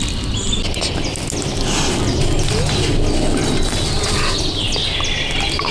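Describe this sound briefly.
A ferro rod (fire steel) being scraped to throw sparks onto bark tinder to light a campfire.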